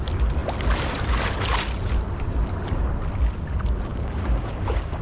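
Wind rumbling on the microphone over water washing around a round basket boat out on the sea, with a stronger splash of water about a second in.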